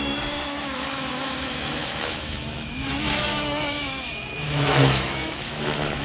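FLY WING FW450 V2 electric RC helicopter in flight on a 3S LiPo: the whine of its motor and the whir of its rotor blades, rising and falling in pitch as it manoeuvres. It is loudest at the start, as it passes close, and swells again about four and a half seconds in.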